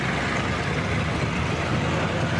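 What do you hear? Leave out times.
Ford F-250 diesel engine running as the pickup pulls away on a dirt track.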